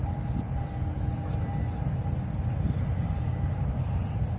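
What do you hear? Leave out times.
Steady low rumble from the container terminal and its berthed ship across the water, with a faint machinery hum running through it.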